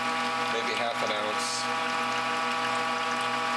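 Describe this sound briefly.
Norwalk juicer's hydraulic press running under load, a steady motor-and-pump hum with many even overtones, as it squeezes a cloth-wrapped ball of orange pulp for its last juice.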